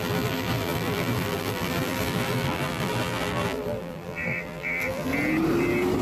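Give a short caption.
JCB 3DX backhoe loader's diesel engine running under load as its front bucket pushes and levels loose soil.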